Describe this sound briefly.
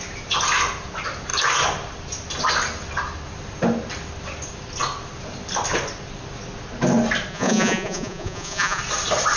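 Washing things by hand at a kitchen sink: short splashes and knocks of items being rinsed.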